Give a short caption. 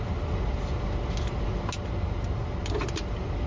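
Plastic lid being pried off a fountain-drink cup.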